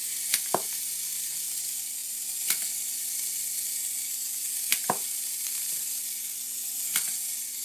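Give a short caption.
Clockwork mechanism of a 1950s Fuji tin wind-up football punter toy running with a steady high whir.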